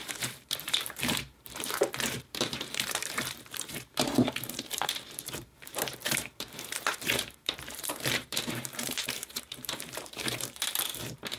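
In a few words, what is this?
slime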